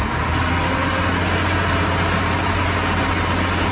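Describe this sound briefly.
Diesel engine of a Cat 6015B hydraulic excavator running steadily under load as it raises its boom and extender pipe.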